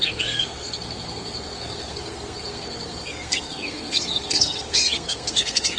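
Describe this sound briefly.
European goldfinch singing: bursts of fast, liquid twittering phrases with a dry buzzy trill, separated by short pauses.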